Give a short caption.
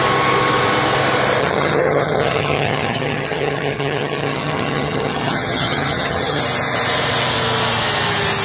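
Heavy diesel engines of a truck and a Caterpillar 320 tracked excavator running steadily, the engine note shifting in pitch a couple of times as the load changes.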